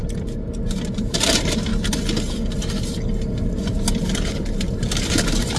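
Paper takeout bag rustling and crinkling in short bursts as a hand rummages inside it, over a steady low hum inside the parked car.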